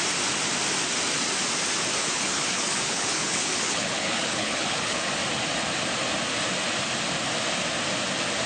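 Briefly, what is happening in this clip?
Waterfalls and whitewater cascades rushing over granite boulders, a loud steady rush of falling water.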